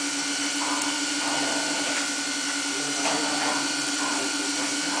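Small electric blower of a rice husk gasifier stove running steadily, a constant hum with a higher whine over an airy rush.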